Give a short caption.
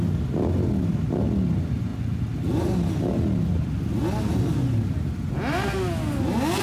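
Several motorcycle engines running together at close range, revved again and again in short throttle blips so that the pitch keeps sweeping up and falling back.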